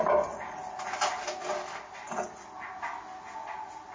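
Clinks and knocks of an incense burner being handled and set up on a shelf: a few sharp clinks at the start, then quieter knocks and rustling.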